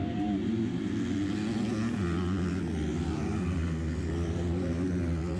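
Several motocross dirt bikes racing together, their engines revving hard, with overlapping pitches that rise and fall as the riders open and close the throttle.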